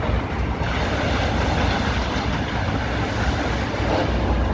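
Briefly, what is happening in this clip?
Demolition excavators working on a concrete building: diesel engines running under a continuous rattling, crunching clatter of breaking concrete and falling rubble.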